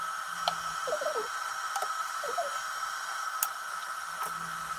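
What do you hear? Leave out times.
Steady background hiss with a constant high-pitched whine, under scattered soft clicks and taps from soldering and handling a bare circuit board.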